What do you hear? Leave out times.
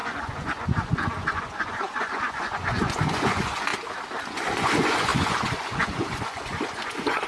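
A large flock of domestic ducks quacking continuously, many calls overlapping in a steady chatter.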